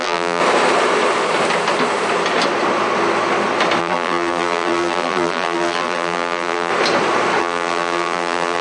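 JCB backhoe loader's diesel engine running steadily while it digs, with scattered knocks and clanks of the bucket and falling earth. A sharp knock comes just after the start.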